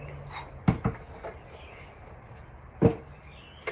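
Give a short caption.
Scattered knocks and clicks of a pine box and its small metal hinges being handled and set in place.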